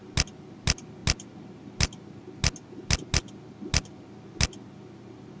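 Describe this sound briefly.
Computer mouse clicking, about a dozen faint single clicks at uneven intervals, as points of a polyline are placed one by one in drawing software.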